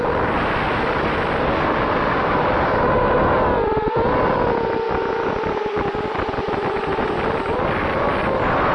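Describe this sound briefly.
Eachine Falcon 250 racing quadcopter's brushless motors and propellers whining, heard from its onboard camera with heavy wind rush on the microphone. The many-toned whine rises and falls in pitch with the throttle.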